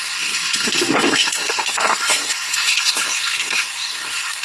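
Wire cutters snipping plastic zip ties off a bundle of wires, a scatter of small sharp clicks and snips with some light rustling of the wires.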